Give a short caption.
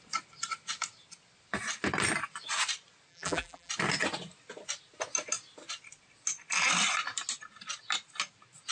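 Small metal parts clicking and clinking against an alternator housing as long through-bolts and washers are slid in and started by hand.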